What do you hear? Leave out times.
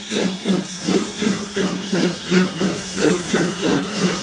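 German 2-10-0 steam freight locomotive working under steam.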